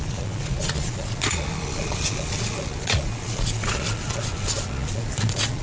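Football trading cards being flipped one by one off a stack in the hands: a few soft, scattered ticks and slides of card stock, over a steady low hum.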